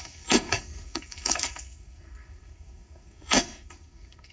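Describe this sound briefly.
Scattered rustling and crackling from someone moving over crumbled plaster and debris.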